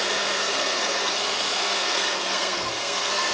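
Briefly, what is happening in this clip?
A steady, loud rushing noise like an air blower running, unchanging throughout, with a faint high steady tone running through it.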